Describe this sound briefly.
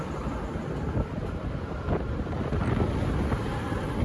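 V/Line VLocity diesel railcars rolling slowly past as the train pulls out, under heavy wind buffeting on the microphone.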